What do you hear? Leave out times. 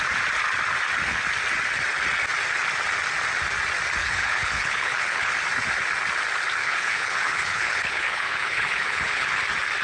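Fish steaks sizzling steadily in hot mustard oil on a large flat tawa griddle, with a fine crackle and spatter as moisture on the fish meets the oil.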